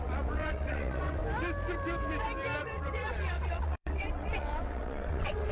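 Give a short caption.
Loud crowd chatter: many voices talking and calling out at once over a deep steady rumble.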